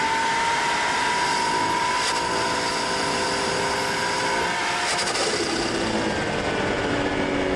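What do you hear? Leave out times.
Turbocharged Nissan RB20DET straight-six in an R32 Skyline, through its twin blast-pipe exhaust under hard acceleration on track.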